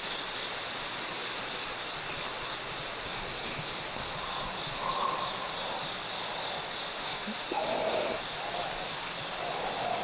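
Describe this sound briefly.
Night insects singing steadily: a continuous high, rapidly pulsing trill over fainter steady insect songs.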